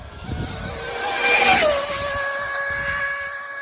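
Electric RC speed-run car's brushless motor whining over road and wind noise, its pitch falling sharply just under two seconds in, then holding steady.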